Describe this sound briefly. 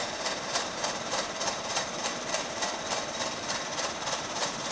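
Meccano model of a Corliss steam engine running, its metal flywheel, crank and valve linkages turning with a steady, rapid ticking clatter.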